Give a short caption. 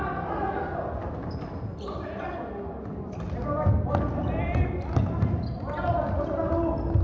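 Floorball game sounds: players' voices calling across the court, with sharp clacks of sticks and the plastic ball and thuds of footsteps on the wooden floor, echoing in a large sports hall.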